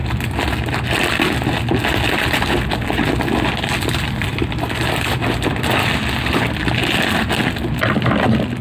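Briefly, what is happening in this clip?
Clear plastic wrap and brown packing tape crinkling and crackling as a taped parcel is pulled open by hand, with a few sharp snaps.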